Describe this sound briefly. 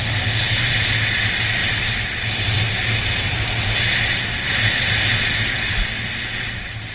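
Skis hissing and scraping over soft spring snow on a downhill run, mixed with wind rushing over the camera's microphone.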